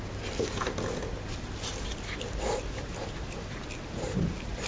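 Handling noise as a small steel part on its mandrel is fiddled into a plywood holding board: irregular rustling and scraping with a few light clicks.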